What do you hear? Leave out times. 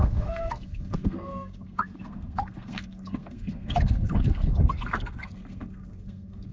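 Water sloshing, splashing and trickling in a boat's flooded live-fish hold, stirred by the caught fish moving in it.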